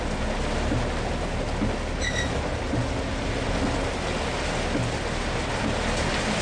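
Heavy rain drumming on a Scania City Wide city bus, with the windscreen wipers thumping at the end of each sweep about once a second and the bus engine droning low underneath. A short high beep sounds once, a little over two seconds in.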